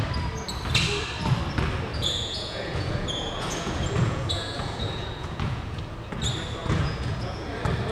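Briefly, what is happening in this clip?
Basketballs bouncing on a hardwood gym floor in a steady run of thuds, with voices chattering in the background.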